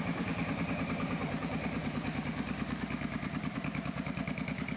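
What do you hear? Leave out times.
Suzuki SV650's V-twin engine idling steadily, a continuous even pulsing throb.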